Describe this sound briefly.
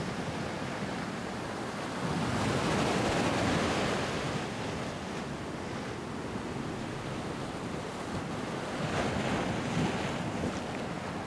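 Ocean surf.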